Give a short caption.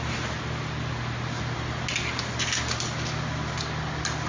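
Steady low workshop hum, with a few scattered light clicks and taps of hand tools being handled.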